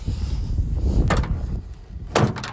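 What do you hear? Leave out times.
Several separate metallic knocks and clunks from the steel tailgate and its latches on a 1993 Mitsubishi Minicab mini truck as the tailgate is handled and its latches tested, over a low rumble.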